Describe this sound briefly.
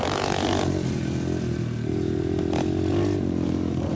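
Small single-cylinder four-stroke engine of a 120cc Honda-clone pit bike running steadily while riding along, with little change in pitch, and brief clattering and scraping noises here and there.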